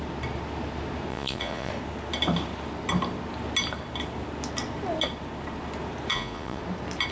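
Light clinks and taps of dishes and utensils at the table, irregular, roughly one a second, over a steady low hum.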